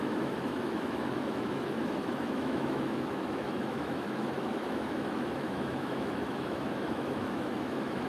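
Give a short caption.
Steady even hiss with a faint low hum underneath, with no distinct events.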